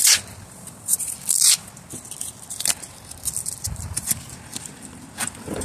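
Sanding disc being pulled off a small sander's foam backing pad: two short rips about a second and a half apart, the first the loudest, then a few light clicks and rustles as the disc is handled.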